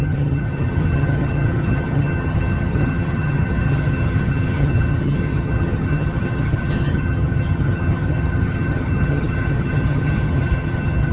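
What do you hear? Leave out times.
Nathan K3LA three-chime horn on a BNSF B40-8W diesel locomotive sounding a short blast.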